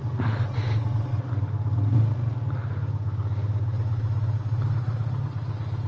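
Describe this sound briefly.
Motorcycle engine running steadily at low revs while the bike rolls slowly at walking pace.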